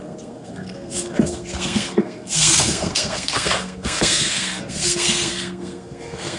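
English mastiff puppy breathing noisily through her nose as she noses a red rubber chew toy across a tile floor, with two longer breathy rushes and a few light knocks of the toy on the tiles.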